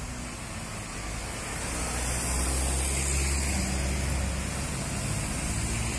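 Low, steady rumble of a motor vehicle engine under street traffic noise, growing louder about one and a half seconds in.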